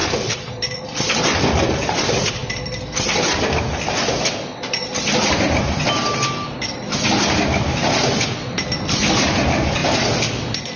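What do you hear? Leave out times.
Transfer stamping press line running automatically.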